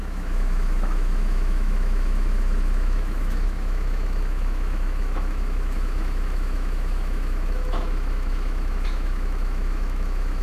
cologne, mainzerstr, containerabholung
soundmap: köln/ nrw
einhängen und aufladen eines schuttcontainers, abfahrt des fahrzeuges nachmittags
project: social ambiences/ listen to the people - in & outdoor nearfield recordings